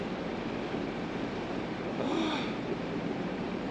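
Engine of a Cygnus GM21 creel boat running steadily under way, with wind and the rush of water from the hull and wake.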